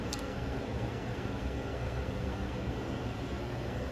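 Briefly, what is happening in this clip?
Steady low hum and hiss of background noise.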